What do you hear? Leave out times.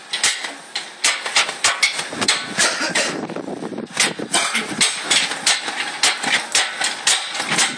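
Metal clanking and knocking from an engine hoist and the chain holding a hanging engine and gearbox as they are worked.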